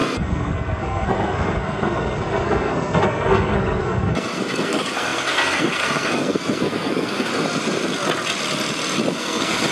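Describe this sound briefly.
John Deere tractor's diesel engine running steadily under load while pulling a disc plough through dry soil. The sound changes abruptly several times.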